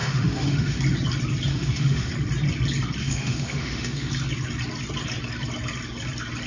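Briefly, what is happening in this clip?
Steady trickle of water from an aquarium.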